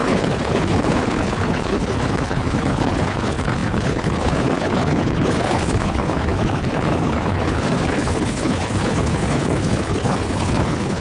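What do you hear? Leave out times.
Ultralight aircraft in level flight: the steady drone of its engine and propeller mixed with wind noise on the microphone.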